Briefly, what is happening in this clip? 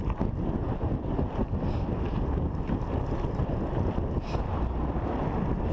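Wind buffeting the camera microphone and mountain-bike tyres rolling over a dirt road make a steady rumble, with occasional faint clicks.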